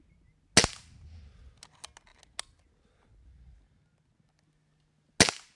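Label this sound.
air rifle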